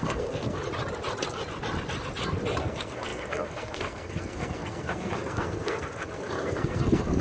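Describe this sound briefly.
German Shepherd panting as it runs alongside a moving bicycle, over the steady rushing noise of the ride.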